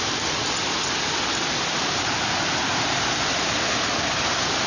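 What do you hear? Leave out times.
Lower Calf Creek Falls, a tall waterfall, rushing steadily into its pool as an even roar of falling water.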